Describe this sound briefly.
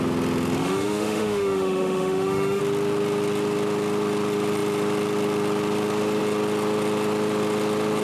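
Honda push mower's single-cylinder four-stroke engine running steadily on a work stand after a carburettor and governor adjustment.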